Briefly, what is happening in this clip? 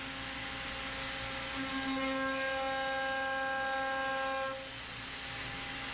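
ShopSabre PRO408 CNC router running a job, its spindle bit carving into a wooden board.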